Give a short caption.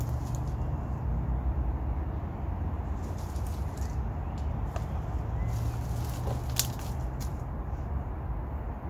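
Footsteps and rustling in dry leaf litter and twigs.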